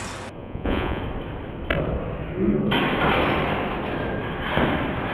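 A basketball dunk attempt on an outdoor hoop: the ball and hands slam against the rim and backboard with a knock, over a steady rushing noise.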